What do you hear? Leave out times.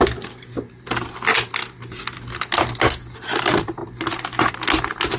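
Clear plastic blister packaging being handled and pulled about, giving irregular crackles and sharp clicks.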